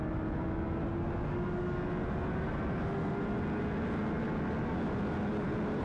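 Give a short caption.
Honda CBR600RR's inline-four engine pulling hard in a high gear under heavy wind rush.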